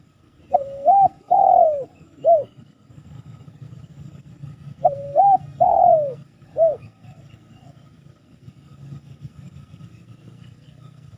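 Spotted dove cooing: two phrases of three or four notes each, about four seconds apart. Each phrase is a level note that bends up, then a long falling note and a short final note.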